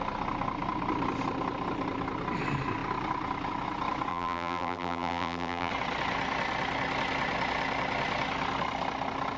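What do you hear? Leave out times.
Scania R 410 Euro 6 truck's 13-litre inline-six diesel engine idling steadily.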